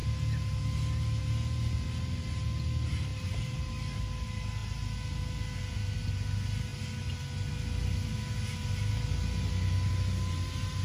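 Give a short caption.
Engines of off-road rock-crawling rigs rumbling at low revs as they crawl over boulders, with the revs rising and falling now and then.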